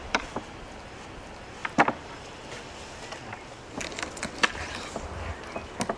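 A knife cutting raw whole chickens on a wooden cutting board, with the carcasses knocked and set down on the board: scattered sharp knocks, the loudest pair about one and a half seconds in, then quick runs of clicks and taps near the middle and the end.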